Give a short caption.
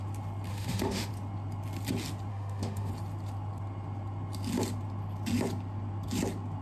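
Chef's knife cutting napa cabbage on a cutting board: a few single knocks of the blade on the board.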